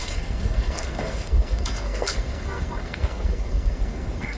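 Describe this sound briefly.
Wind blowing on the microphone with a low rumble, and palm fronds rustling, with scattered clicks. Short high bird chirps come now and then.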